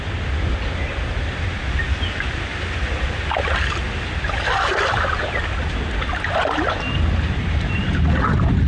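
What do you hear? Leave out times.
Water sloshing and splashing around a person's legs as he wades into a shallow river, over a steady low rumble.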